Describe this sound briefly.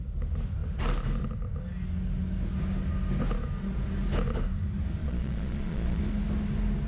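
Schindler Waggon Be 4/6 tram heard from inside the passenger saloon while it runs along the track: a steady low rumble with a hum from the running gear, and several sharp knocks.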